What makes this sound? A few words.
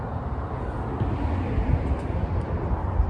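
wind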